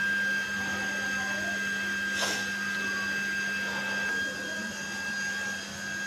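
A steady machine hum with a constant low tone and a thin high whine over it, and a single short click about two and a half seconds in.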